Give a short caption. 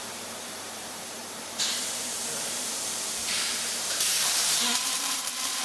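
Robotic MIG/MAG arc welding on a rotating steel axle tube.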